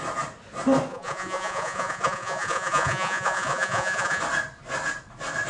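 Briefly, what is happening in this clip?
A bare reciprocating-saw blade held in the hand, sawing back and forth through a metal toilet bolt to cut off its protruding end. The steady rasping stops briefly a few times.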